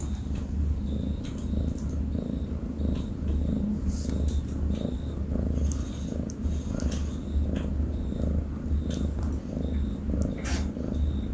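Domestic cat purring steadily and contentedly while its chin is scratched.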